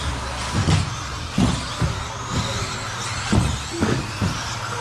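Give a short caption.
1/10-scale electric RC off-road cars racing on an indoor carpet track. There is a steady running noise of motors and tyres, broken by about nine irregular thuds from the cars.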